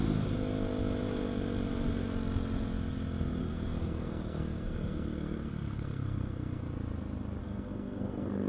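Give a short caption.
Kawasaki KLX 250 single-cylinder four-stroke engine pulling under the rider, rising in pitch as it accelerates.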